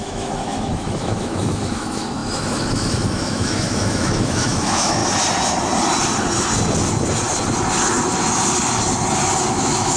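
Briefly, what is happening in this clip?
Twin-engine business jet's rear-mounted turbofans whining and rumbling as it taxis.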